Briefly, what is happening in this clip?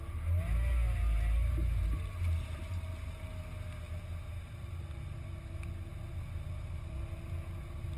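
A faint steady hiss.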